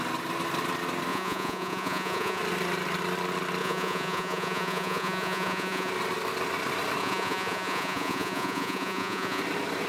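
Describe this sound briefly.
70 hp Evinrude outboard motor started with the key.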